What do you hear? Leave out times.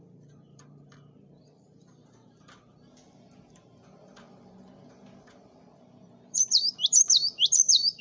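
Cinereous tit (gelatik batu) singing three bouts of quickly repeated high whistled notes, each note sliding down in pitch.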